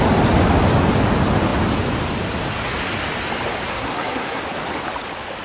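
Rushing noise of ocean waves, swelling to its loudest about half a second in, then slowly fading away.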